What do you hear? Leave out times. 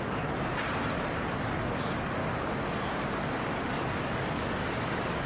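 Baltic Sea waves washing steadily onto the beach, a continuous even surf noise.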